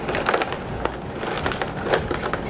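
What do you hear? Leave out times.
Clear plastic blister-tray packaging crackling and clicking as an action figure is worked loose and lifted out of it: a string of short, irregular sharp clicks.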